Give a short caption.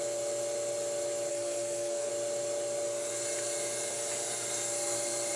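Combi 2EZ taper case erector running: a steady machine hum throughout.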